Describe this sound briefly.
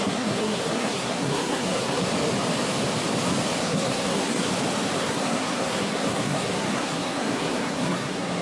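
Large south-swell surf breaking and whitewater washing in against a rocky shoreline: a steady rush of noise that rises and falls slightly.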